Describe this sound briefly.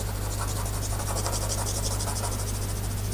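Coloured pencil scratching on drawing paper in runs of quick short shading strokes, with brief pauses between runs, over a steady low hum.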